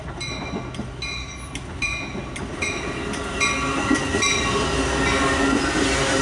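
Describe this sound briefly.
Metra bilevel commuter train running past the platform, its wheels clattering on the rails and growing louder.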